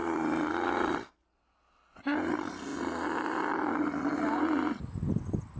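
Camel calling: a rough, low bellow of about a second, a short gap, then a longer bellow of about three seconds. Near the end it cuts to a different outdoor sound, with insects chirring and low knocks.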